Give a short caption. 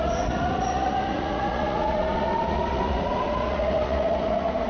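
JR Kyushu 821 series electric train accelerating away: the traction motors whine in several overlapping tones that climb steadily in pitch, over a low rumble of wheels on the rails.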